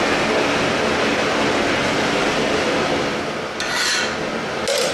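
A steady rubbing, rasping kitchen noise for about four seconds, then a brief scrape and a sharp click near the end.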